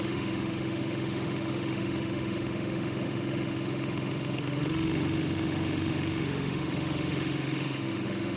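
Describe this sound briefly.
Engine of a small wooden motorboat running steadily under way.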